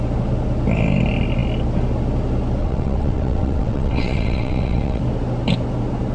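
Steady low rumble of a car heard from inside the cabin, with two brief faint higher tones about one and four seconds in and a short click near the end.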